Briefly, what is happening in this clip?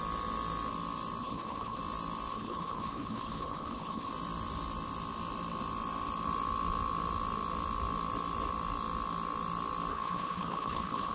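Airbrush spraying.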